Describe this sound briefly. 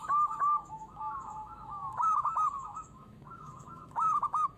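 Zebra dove (perkutut) cooing: phrases of quick, rippling coos, repeated one after another with short pauses between them.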